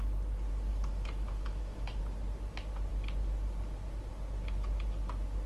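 Computer keyboard keys and mouse buttons clicking in short irregular clusters, over a low steady hum.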